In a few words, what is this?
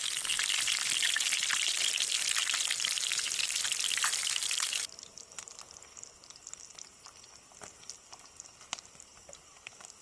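frying food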